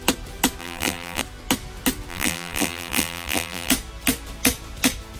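Small hatchet chopping into wood overhead in a steady rhythm of sharp strikes, about three a second.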